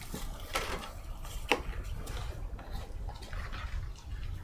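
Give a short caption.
Cardboard trading-card box and its foil-wrapped packs being handled, a string of light rustles, scrapes and ticks.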